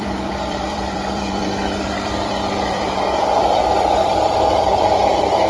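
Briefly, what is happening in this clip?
Large-scale garden model train running along its track: a steady electric-motor hum over the rumble of wheels on the rails.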